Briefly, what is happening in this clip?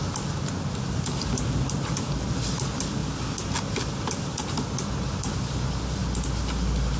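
Irregular light clicks of someone working a computer's keys and buttons, some coming in quick runs, over a steady low hum.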